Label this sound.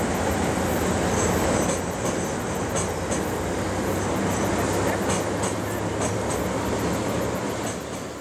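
train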